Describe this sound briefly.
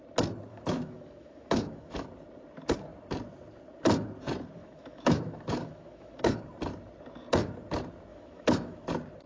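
Moving vehicle.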